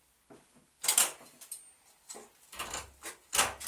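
Thin bent-wood sieve rims and metal shears handled on a metal-topped workbench: a string of sharp knocks, clatters and scrapes, loudest about a second in and again in the last second.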